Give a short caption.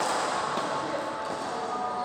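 Badminton rally in a large indoor hall: several sharp smacks of rackets hitting the shuttlecock, with short high squeaks of shoes on the court floor.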